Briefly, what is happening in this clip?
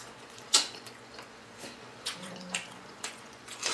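Close-up eating sounds: sharp crunches and wet chewing of fried chicken wings and egg rolls, several separate bites.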